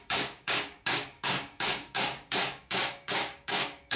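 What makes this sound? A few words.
hammer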